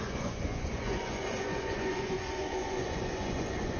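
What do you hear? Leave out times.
JR East E721-series and 701-series electric trains running through a level crossing, with wheels clattering over the rails and a steady rumble.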